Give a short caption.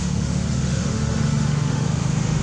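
A motor vehicle engine runs nearby as a steady low hum.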